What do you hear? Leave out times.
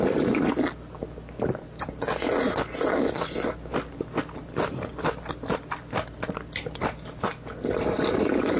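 Close-miked chewing and crunching of spicy braised pork backbone with bean sprouts and chilies: a dense run of wet mouth clicks and crunches.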